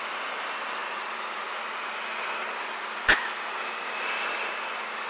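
Steady cabin noise of a Robinson R22 helicopter in forward flight, with two sharp clicks: one just after the start and a louder one past the middle.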